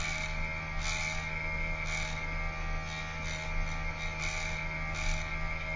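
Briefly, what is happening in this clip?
12 V DC mini air-conditioning compressor running steadily under its controller board, a hum with an even high-pitched whine over it.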